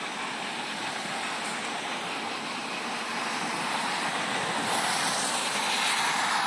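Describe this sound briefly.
Steady road and wind noise of a moving car, tyres hissing on a wet road.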